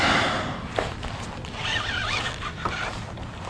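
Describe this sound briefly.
Fishing rod and reel handling noises as a fish takes the bait.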